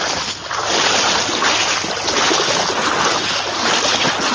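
A person wading through floodwater, the water sloshing and splashing around their legs with each stride, swelling about every second and a half.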